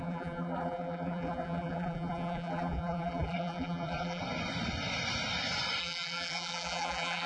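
Carrier fighter jet's engines at takeoff power on the deck, a steady roar whose high hiss grows near the end as the jet comes past and lifts off the ski-jump ramp.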